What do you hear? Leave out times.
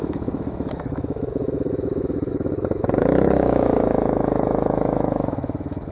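Motorcycle engine running under way, its pitch rising and falling as the throttle opens and closes.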